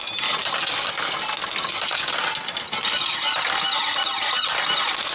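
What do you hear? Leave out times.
Small plastic balls clattering through a Lego Great Ball Contraption module, a pachinko-style board fed by a chain-driven ball lift: a dense, continuous rattle of small clicks.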